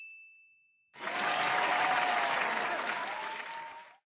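A bell-like ding rings out and fades over about the first second, then applause starts suddenly, runs about three seconds and cuts off abruptly.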